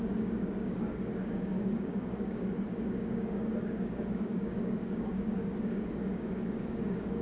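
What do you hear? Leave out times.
Stationary R44 subway train's onboard equipment running with a steady hum, two bands of low tone that neither rise nor fall.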